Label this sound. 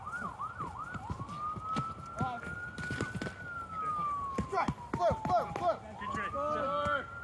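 siren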